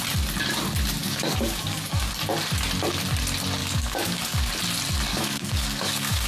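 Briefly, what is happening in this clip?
Eggs sizzling in hot oil in a metal wok as they are scrambled with a metal wok spatula, the spatula scraping and clinking against the pan again and again.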